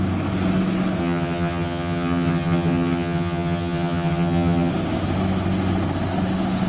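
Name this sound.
combine harvester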